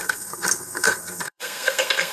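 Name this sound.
kinetic sculpture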